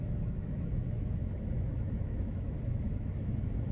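Steady low rumble of a truck cab at highway speed: engine drone and tyre and road noise heard from inside the cab.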